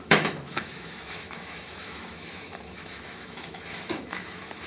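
Hands mixing chapati atta and water into a dough in a bowl: a soft, uneven rustle and squish of wet flour. A sharp knock comes just after the start, a weaker one follows within half a second, and a smaller one near the end.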